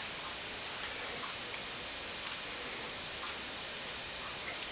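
Room tone: a steady hiss with a thin, high, steady whine, and one faint tick about halfway through.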